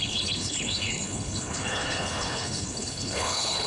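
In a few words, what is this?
birds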